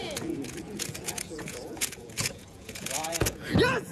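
Quick clicking of a 3x3 speedcube's layers being turned through a solve of just under four seconds, ending in a loud high-pitched excited cry as the cube is set down.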